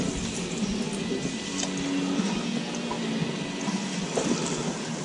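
Hot oil in an electric deep fryer sizzling steadily, with small crackles, as coated pieces of tripletail are dropped in one at a time.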